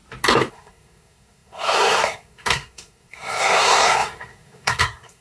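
Small electric motor of a Hornby Class 56 OO gauge model locomotive whirring as the repaired loco runs along the test track in two short bursts, with a few light clicks between them.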